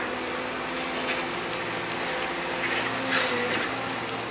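Liebherr R926 crawler excavator's diesel engine running steadily, with its hydraulics working as the boom and stick reach out. A short sharp clank a little over three seconds in.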